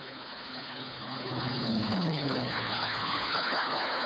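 An engine passing at speed: its pitched note falls about two seconds in while a rushing noise swells and then stays loud.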